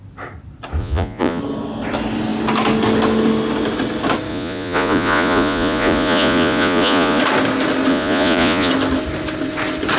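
Photocopier running a copy cycle: a steady motor hum with many clicks and clatters from the scanning and paper-feed mechanism, starting about one and a half seconds in.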